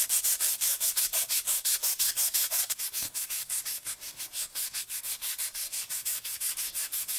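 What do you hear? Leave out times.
Hand wet-sanding of a powder-coated tin toy car body with wet sandpaper.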